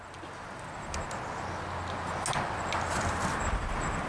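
Low steady rumble of a vehicle engine running, slowly growing louder, with a few small metallic clicks of brass hose fittings being handled as the assembly is coupled to a tyre valve stem.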